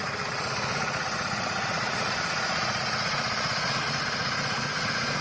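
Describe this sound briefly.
VSAN Uranus 95D power weeder's diesel engine running steadily and loud as it pulls a trolley carrying its driver.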